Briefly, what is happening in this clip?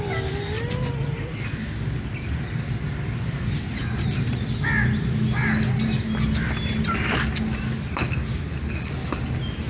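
Crows cawing now and then in short calls.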